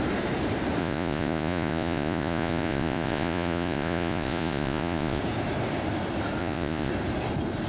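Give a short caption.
Double-stack intermodal freight cars of a CSX train rolling past steadily, their wheels clattering and rumbling on the rails.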